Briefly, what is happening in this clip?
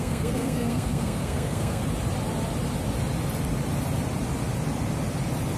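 Waterfall rushing steadily over rocks, a continuous even roar of water.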